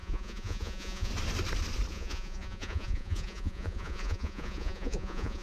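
Mountain bike riding fast down a rough dirt trail: wind buffets the action camera's microphone with a loud, steady rumble, over tyre noise on dirt and leaves and frequent clicks and rattles from the bike.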